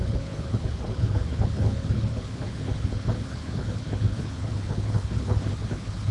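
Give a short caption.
Log flume boat being carried up the ride's lift: a steady low hum of the lift drive with irregular clacking and knocking of the lift mechanism under the boat.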